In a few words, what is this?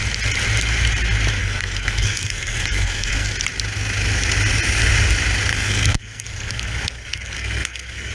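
kart engine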